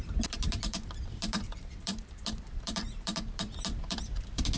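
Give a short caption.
Wood chisel driven into timber by a wooden mallet.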